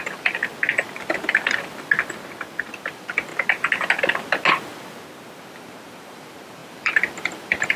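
Computer keyboard typing in quick runs of keystrokes, with one sharper keystroke before a pause of about two seconds; typing resumes near the end.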